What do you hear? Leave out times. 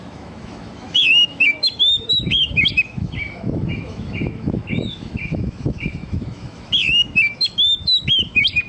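Oriental magpie-robin singing.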